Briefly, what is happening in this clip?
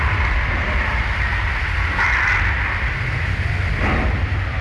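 Loud, steady deep rumble of a theme-park earthquake simulation.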